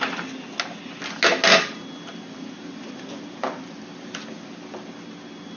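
Small handling noises of toy figures and paper on a tabletop: a few scattered light clicks and taps, with one louder rustling knock a little under one and a half seconds in.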